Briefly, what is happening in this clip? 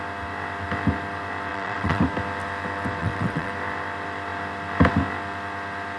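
Steady electrical hum with several fixed tones, picked up by a computer microphone.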